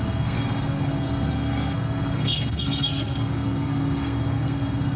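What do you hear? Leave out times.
Heavy diesel road-building machinery running, with a reversing alarm beeping in a steady rhythm for most of the first two-thirds.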